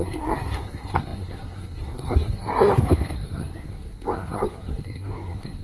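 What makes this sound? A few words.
puppy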